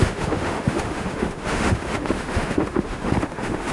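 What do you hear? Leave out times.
A horse's hooves stepping irregularly on grass pasture, a scatter of soft thuds as he shuffles and turns about.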